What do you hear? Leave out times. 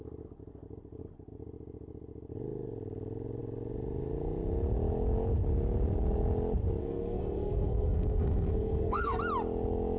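KTM Super Duke V-twin engine heard onboard as the bike pulls through the gears, its pitch climbing in steps.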